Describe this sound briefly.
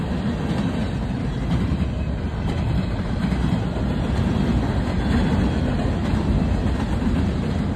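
Freight cars of a passing mixed freight train (boxcars, covered hoppers, tank cars) rolling by close to the track: a steady low rumble of steel wheels on the rails, with the clatter of wheelsets over rail joints.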